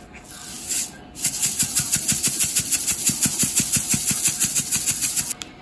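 Toasted sesame seeds shaken out of a container over a bowl of noodles: a fast, even rattle of about seven shakes a second for about four seconds that stops suddenly, after a short rustle about a second in.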